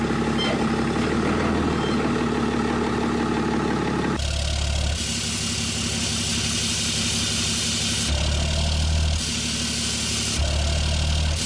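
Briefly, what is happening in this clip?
Ram dually pickup's Cummins turbo-diesel engine running and idling through its newly fitted aftermarket exhaust.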